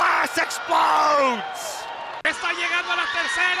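Wrestling broadcast audio: voices call out in long exclamations whose pitch falls, and the sound changes abruptly about two and a half seconds in as it cuts to another clip.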